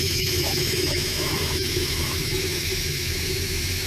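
Shower water running with a steady hiss.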